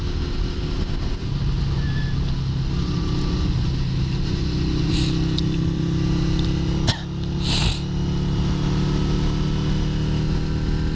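A 1996 Yamaha SRV250 Renaissa's air-cooled V-twin running steadily at speed. Wind noise rushes past three times, and about six and a half seconds in there is a click and a brief drop in the engine sound.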